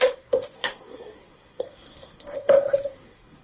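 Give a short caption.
Plastic PVC pipe fittings and a small tin of pipe cement being handled.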